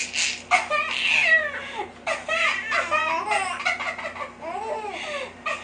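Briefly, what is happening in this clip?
A baby laughing in repeated short bursts of giggles.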